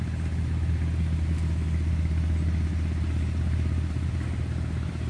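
Steady low hum of a motor running at constant speed, holding one pitch.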